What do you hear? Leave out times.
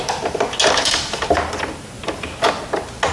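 Irregular small clicks and scraping of plastic and metal as flat spade connectors are worked off the tabs of the grounds-container microswitch inside an opened Melitta fully automatic coffee machine, with wires rustling.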